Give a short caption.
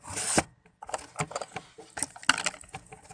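Close rubbing and scraping handling noise.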